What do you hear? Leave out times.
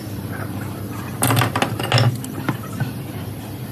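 A few knocks of metal squares being handled on a wooden board.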